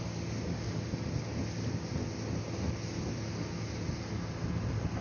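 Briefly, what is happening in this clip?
Motorboat under way.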